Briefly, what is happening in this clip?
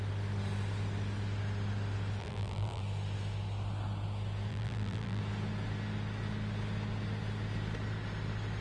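Cat 938G wheel loader and its snowblower attachment running steadily at work: a heavy diesel hum under a broad rushing noise of the blower throwing snow.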